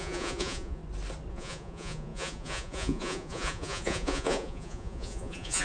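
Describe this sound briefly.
Shaving brush worked briskly over a stubbly face to build shaving cream lather: a soft, wet rubbing in quick repeated strokes, with one sharper click late on.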